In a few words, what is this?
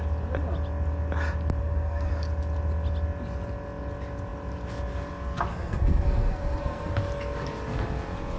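engine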